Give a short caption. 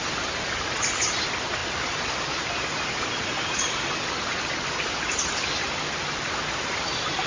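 Forest ambience.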